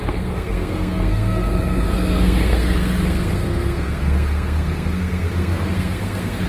壯圍鄉復興村, Yilan County - Funeral
Funeral, Traffic Sound, At the roadside
Sony PCM D50+ Soundman OKM II